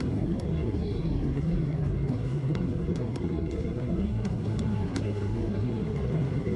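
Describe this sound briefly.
Cabin noise of a Boeing 737-800 rolling on the ground after landing: a steady low rumble from its CFM56 engines and wheels, with a faint steady whine.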